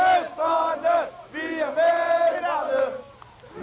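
Crowd of ice hockey fans chanting in unison, in short rhythmic sung phrases. The chant dips about three seconds in and starts again near the end.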